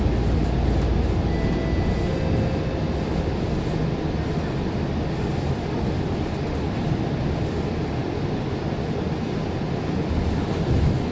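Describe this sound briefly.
Inside a moving double-decker bus: steady low engine and road rumble that swells and eases a couple of times.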